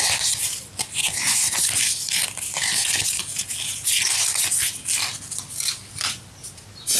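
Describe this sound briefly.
Magic: The Gathering trading cards sliding and rubbing against one another as a hand-held stack is flipped through card by card: a run of short, scratchy swipes.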